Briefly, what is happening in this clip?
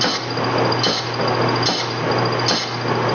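A lathe facing a cast iron bracket in an interrupted cut.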